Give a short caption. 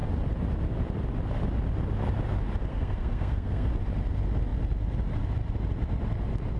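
Heavy wind buffeting on the microphone over a BMW R1200 motorcycle's flat-twin engine running at riding speed.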